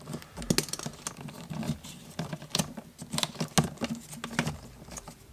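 Irregular clicks and crinkles of a non-metallic sheathed electrical cable's scored plastic jacket being worked loose and peeled back off the wires by hand.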